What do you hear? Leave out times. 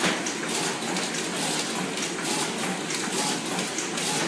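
Automatic cartoning machine running, feeding blister packs and folded leaflets into cartons: a steady, dense mechanical clatter of many rapid clicks.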